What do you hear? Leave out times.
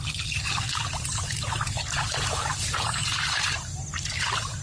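Water splashing and sloshing in irregular bursts.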